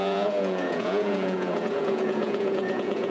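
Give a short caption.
A stunt vehicle's engine in a well-of-death arena, revving up and down over and over.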